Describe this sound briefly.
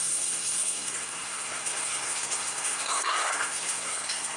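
Peas and masala frying in oil in a kadai, a steady sizzle, with a metal spatula scraping and stirring against the pan a few times.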